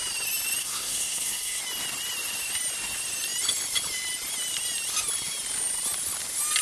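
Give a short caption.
Angle grinder with a flap disc grinding down steel weld beads, a steady high whine that wavers in pitch as the disc bears on the metal, with a few sharp ticks.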